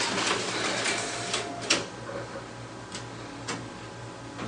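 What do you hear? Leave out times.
Xerox WorkCentre 7830 color copier running a double-sided copy job, its document feeder drawing the original through.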